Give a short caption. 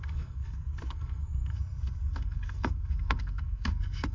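Irregular metallic clicks and knocks of a socket on long extensions bumping and fitting onto a brake booster mounting nut under a car's dashboard, over a steady low hum.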